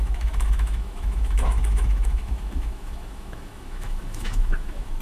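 Computer keyboard keys clicking over and over: arrow-key presses nudging a selected element. A low rumble sits underneath in the first half.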